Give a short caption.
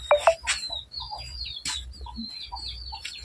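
Small birds chirping in quick, high, repeated notes.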